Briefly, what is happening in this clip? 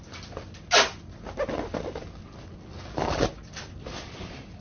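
Plastic bubble wrap sheets being handled and spread out, rustling and crinkling, with sharp crackles at irregular moments.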